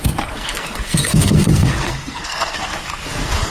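Water lapping and sloshing around a kayak, with a brief louder low rumble about a second in.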